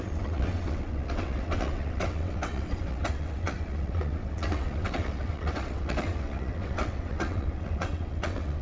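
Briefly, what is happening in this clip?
Norfolk Southern freight train's covered hoppers and boxcars rolling past: a steady heavy rumble with rapid, irregular clicking of wheels over rail joints.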